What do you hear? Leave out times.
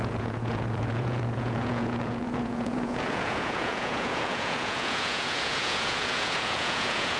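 Drone motors and propellers running, heard from the camera mounted on the craft, with wind rushing over its microphone.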